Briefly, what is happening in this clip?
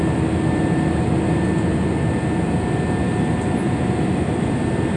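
Cabin noise inside an Airbus A320-family jet airliner in flight, heard from a window seat over the wing: an even, low rush of the turbofan engines and airflow.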